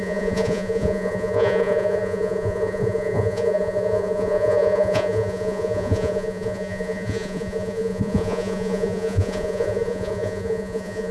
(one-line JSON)
{"title": "Sound Room In Marjaniemi, Hailuoto, Finnland - line tilt installation 05", "date": "2012-05-24 12:53:00", "latitude": "65.04", "longitude": "24.56", "altitude": "8", "timezone": "Europe/Helsinki"}